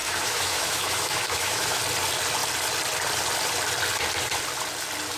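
Prawn curry in coconut milk bubbling steadily in a pan on the stove, with a few light clicks about three and a half seconds in.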